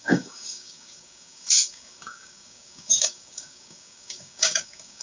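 A few sharp metal clicks and taps, about a second apart, the loudest about one and a half seconds in: a small hand tool and nut knocking against a metal radio chassis as a nut is worked onto an awkwardly placed screw.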